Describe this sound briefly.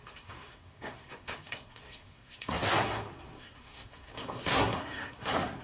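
A heavy iron-core transformer from a golf cart battery charger being handled on a workbench: a series of clunks and knocks as it is picked up, turned over and set back down.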